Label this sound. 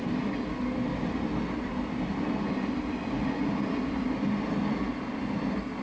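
electric train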